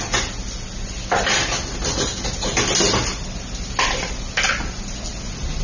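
Kitchenware being handled: a series of short clinks and knocks of dishes and utensils, the sharpest about three seconds in.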